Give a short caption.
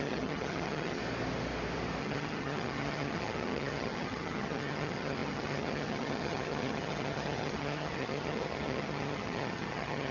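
Steady hum and hiss of Chicago "L" rapid transit cars standing at an underground subway platform, their air-conditioning and equipment running.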